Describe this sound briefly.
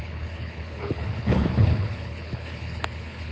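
Automated side-loading garbage truck idling steadily while its lift arm dumps a wheeled trash cart.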